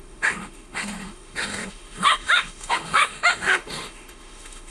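Husky puppy giving a run of short barks, a few spaced out at first, then a quick cluster of them about two to four seconds in.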